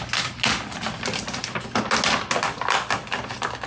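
A paper gift bag and the paper inside it rustling and crinkling as a present is pulled out: a run of irregular sharp crackles.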